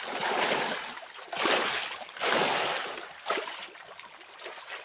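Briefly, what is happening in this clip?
Crowded fish in a floating farm cage splashing and churning at the water surface.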